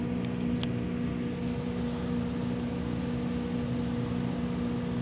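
Steady background hum of a running machine, with a few even tones and no change in level; a couple of faint ticks under a second in.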